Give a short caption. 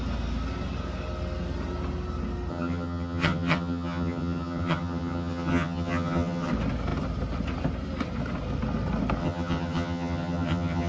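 2018 Volvo ECR145EL crawler excavator running, its diesel engine and hydraulics working as the boom and bucket are moved, with a steady whine over the engine and a few sharp knocks from the arm and bucket.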